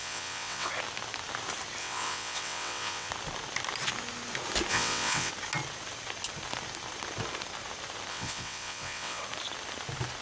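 Light rain: a faint steady hiss with scattered raindrops ticking, two sharper ticks about five and a half seconds in.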